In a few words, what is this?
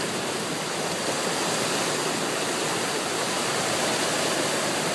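ocean surf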